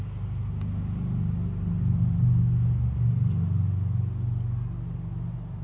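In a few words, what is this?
car engine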